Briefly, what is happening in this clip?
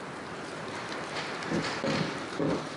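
A knife cutting and scraping against a skinned whitetail deer skull's bone and tissue as the small bones by the lower jaw are cut free.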